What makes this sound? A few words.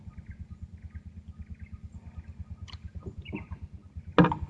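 bait splash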